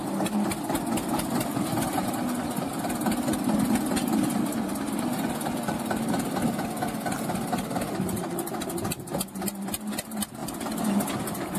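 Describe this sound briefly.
Mini tractor engine running steadily under load.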